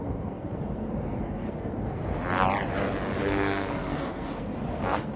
Sychronous kite flying
2 kite fliers practicing extremely precise synchronous flying on a windy day.
Berlin, Germany